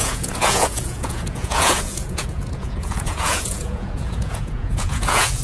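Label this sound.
footsteps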